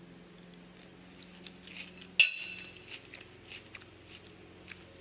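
A person chewing a mouthful of tuna salad, with small wet mouth clicks and one sharper click about two and a half seconds in.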